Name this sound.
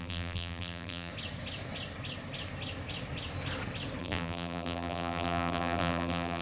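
car engine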